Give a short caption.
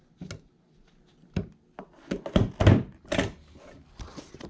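Sheets of printer paper rustling and crinkling as pages are shuffled and turned by hand.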